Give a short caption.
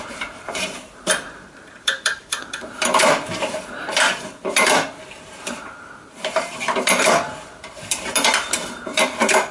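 Irregular metallic clicks and clinks from a Honda GX small engine's valve gear as the rocker arms are wiggled by hand and the engine is turned slowly on its pull cord, checking for top dead centre with both rockers loose.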